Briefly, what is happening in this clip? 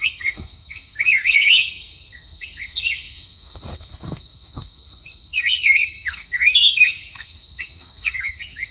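Black-crested bulbuls singing.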